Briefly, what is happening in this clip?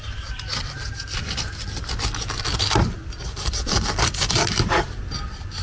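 Knife sawing and scraping through fruit, in irregular strokes, with a few sharp knocks.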